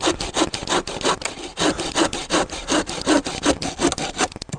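Hand saw cutting through wood in quick, even back-and-forth strokes, about four to five a second. The sawing stops about three-quarters of the way through, followed by a few light knocks.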